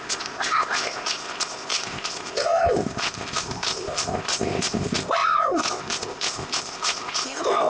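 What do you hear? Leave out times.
An armed drill team's rifle drill.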